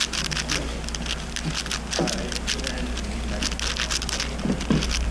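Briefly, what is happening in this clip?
Rapid, irregular plastic clicking of a Moyu Weishi 6x6 speed cube as its layers are turned during a speedsolve.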